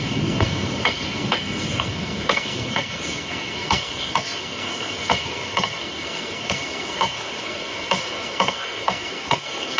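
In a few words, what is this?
ticking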